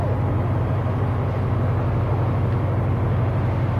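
Fire engine running steadily with a low, unbroken drone, its pump driving the water monitor that is spraying.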